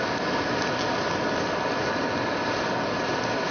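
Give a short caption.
Wood fire crackling and popping in the firepot of a homemade brake-rotor forge, with sharp pops scattered throughout, over a steady rushing noise with a faint whine beneath it.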